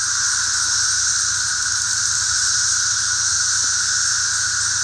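Mass chorus of 17-year periodical cicadas: a loud, steady, unbroken drone in a middle and a higher pitch band.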